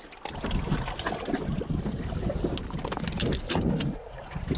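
Low, uneven rumble of a small boat at sea, with wind on the microphone. A few sharp clicks and knocks come about three and a half seconds in.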